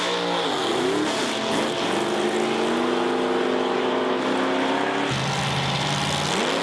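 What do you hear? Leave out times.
Drag race cars' engines revving hard and accelerating down the strip. The pitch climbs and drops again and again as they shift through the gears.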